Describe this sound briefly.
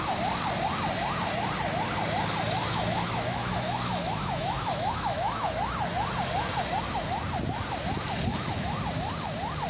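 Vehicle siren sounding a fast yelp.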